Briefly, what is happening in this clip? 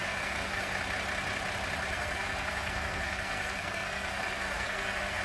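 Fire trucks' diesel engines running at idle, a loud steady hum.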